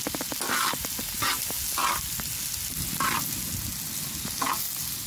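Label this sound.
frying pan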